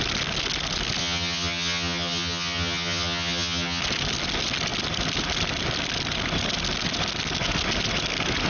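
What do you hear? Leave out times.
Steady wind rush over the microphone of a motorcycle at cruising speed, with the Yamaha MT-07 Tracer's 689 cc parallel-twin engine running evenly underneath.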